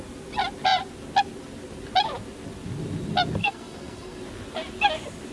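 Flock of wild geese honking in flight: a string of short separate honks, some in quick pairs.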